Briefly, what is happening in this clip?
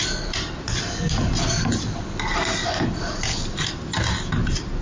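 Steel spoon scraping and clinking against a stainless steel plate in irregular strokes, stirring powdered sugar into a sticky lemon-pickle paste to work it into a stiff dough.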